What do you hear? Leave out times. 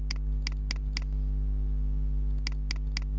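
Computer mouse clicks, some single and some in quick runs of three, over a steady low electrical hum.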